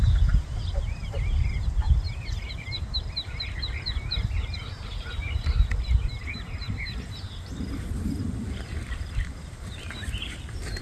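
Birds chirping and warbling in quick repeated calls, over an uneven low rumble of wind on the microphone.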